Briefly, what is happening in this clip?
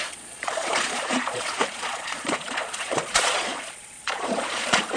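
A person wading and kicking through shallow muddy water, feet splashing repeatedly and irregularly, with a few louder splashes.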